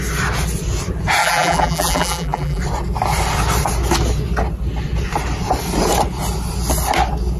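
Paper pages of a picture book being turned by hand: soft rustling and sliding, with a louder rustle about one and a half seconds in and scattered small ticks, one sharper tick near the end.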